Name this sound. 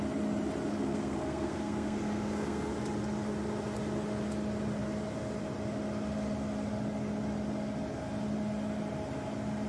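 grape harvester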